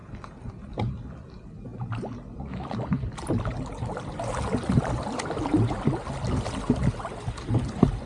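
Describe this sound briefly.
Wooden oars rowing a duck punt: blades dipping and splashing through the water and dripping between strokes, with short knocks throughout.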